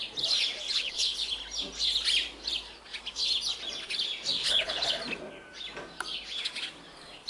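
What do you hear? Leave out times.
Farm ambience: a dense, continuous chorus of small birds chirping rapidly, with chickens clucking now and then.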